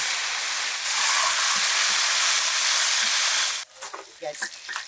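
Hot oil sizzling steadily around banana-leaf-wrapped fish parcels frying in a wok, growing louder about a second in. It cuts off suddenly near the end, giving way to scattered light knocks and rustles as the charred parcels are set into a bamboo basket with a metal spatula.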